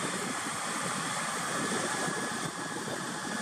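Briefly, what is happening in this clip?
Massey Ferguson 7720 tractor's diesel engine working under load while pulling a reversible plough through the soil, a steady engine drone with a thin high whine above it. Wind buffets the microphone, adding an uneven low rumble.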